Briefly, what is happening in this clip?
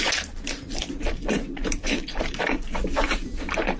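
Close-miked chewing and crunching of food, with many irregular crisp crackles and bites.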